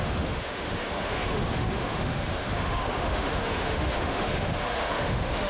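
Swimmers splashing hard in a freestyle sprint, with wind buffeting the microphone and a hubbub of voices around the pool.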